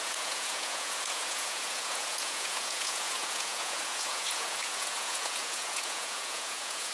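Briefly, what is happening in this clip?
Steady rain falling on leafy shrubs and grass: an even hiss with frequent sharp ticks of single drops landing close by.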